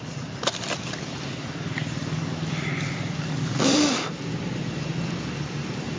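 A steady low engine hum, like a motor vehicle running nearby, with a brief loud rush of noise about three and a half seconds in and a few faint clicks.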